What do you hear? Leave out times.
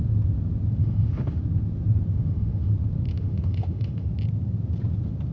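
Steady low rumble of a car driving slowly, its engine and road noise heard from inside.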